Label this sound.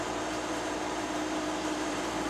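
electric motor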